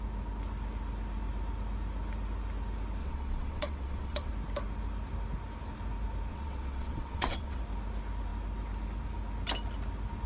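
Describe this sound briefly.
An engine idling steadily close by, with a constant hum.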